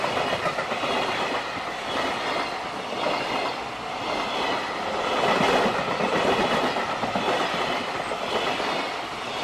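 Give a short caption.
A container freight train, hauled by a JR Freight EF210 electric locomotive, passing close by: a loud rumble of the wagons with a steady clickety-clack of wheels over rail joints.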